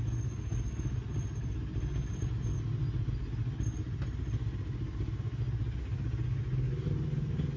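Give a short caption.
CFMoto 400NK motorcycle engine running while it is ridden over a rough dirt road, mixed with steady wind noise.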